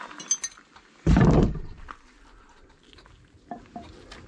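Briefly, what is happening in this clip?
Scattered clinks and light knocks of hand tools and a cultured stone sill cap being handled.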